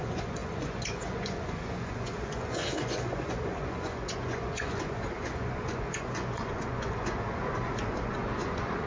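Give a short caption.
Close-up chewing and mouth sounds of a person eating slices of raw fish.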